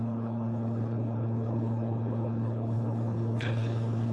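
Steady drone of the King Air 200's twin Pratt & Whitney PT6A turboprops and propellers heard in the cockpit: a low, even hum with a steady tone and a second one an octave above. A short click comes at about three seconds in.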